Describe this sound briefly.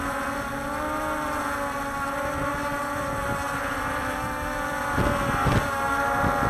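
Electric motors and propellers of a radio-controlled multirotor running steadily, a layered whine whose pitch drifts up and down as the throttle changes, with wind buffeting the onboard microphone.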